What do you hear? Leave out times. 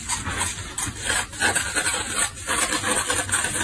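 Scissors cutting through fabric.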